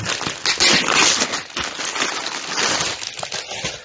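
Plastic wrapping around a pack of yarn balls crinkling as it is handled, with a louder crackle about a second in; it cuts off suddenly near the end.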